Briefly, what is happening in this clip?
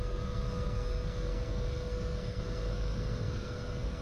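A seaplane's engine and propeller run steadily as it taxis on its floats across the water: a loud, steady drone with a low rumble.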